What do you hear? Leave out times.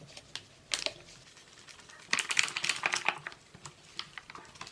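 Kitchen counter handling sounds: a foil bag rustling as brown granules are poured from it into a glass jar.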